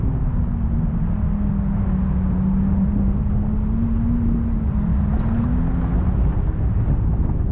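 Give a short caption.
Steady, loud rumble of traffic on the bridge roadway alongside, mixed with wind on the microphone.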